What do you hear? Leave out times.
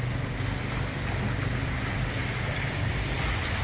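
Steady outdoor hiss of wet snow falling on a wet street.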